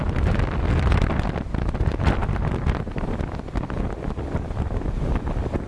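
Strong wind buffeting the microphone in loud, gusty low rumbles, over the wash of rough surf breaking on the beach.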